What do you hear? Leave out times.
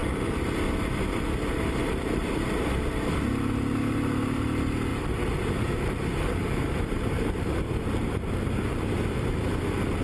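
Yamaha XT660Z Ténéré's single-cylinder engine running steadily under way on a gravel road, mixed with a continuous rush of wind and road noise.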